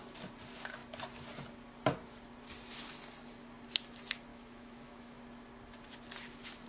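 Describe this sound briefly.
Trading cards and a waxed-paper card pack being handled by hand: light rustles and taps as cards are set down and a sealed 1981 Topps football wax pack is picked up.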